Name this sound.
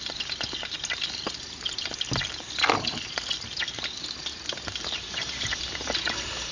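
cooking sounds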